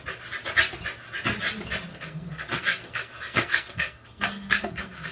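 Corgi panting hard in quick, breathy strokes, about three or four a second, while it bounces up and down.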